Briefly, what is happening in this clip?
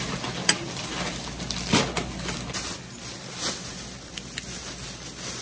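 Banana-leaf wrappers crinkling and tearing as they are peeled off suman sa lihiya by hand and with a fork, with irregular sharp clicks of the fork and fingers against the takeout tray.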